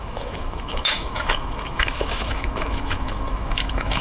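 Close-miked eating sounds: a fork clicks sharply against a plate about a second in, with small chewing and utensil clicks after, and a bite into a cracker near the end.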